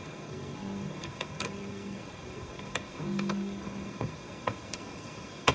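Light plastic clicks and taps from fingertips working a flat cable into its connector on a laptop's palm rest, about half a dozen scattered clicks with the sharpest near the end.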